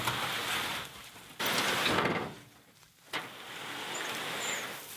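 A canoe being dragged through ferns and brush: the hull scraping and rustling through the undergrowth in three long pulls with short pauses between them.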